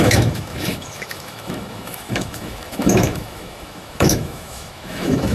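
Douglas fir rounds scraping and knocking in a pickup bed as one is pulled out and set down: a few dull thuds and scuffs, the sharpest knock about four seconds in.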